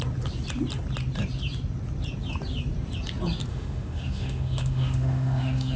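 Birds chirping rapidly: many short, falling chirps, several a second, with scattered sharp clicks and a steady low hum underneath.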